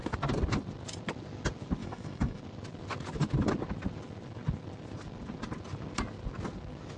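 Sparse light clicks and metallic knocks, about one or two a second with a sharper knock near the middle, from hand work on a car body panel.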